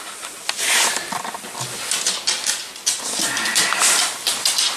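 A small dog's claws clicking on a hard wooden floor as it moves about, an irregular patter of quick taps.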